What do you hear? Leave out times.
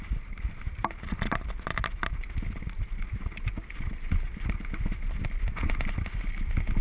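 2009 Gary Fisher HiFi Pro Carbon mountain bike rolling fast down a rough dirt singletrack, its tyres running over the ground while the bike rattles and clatters with constant knocks over bumps.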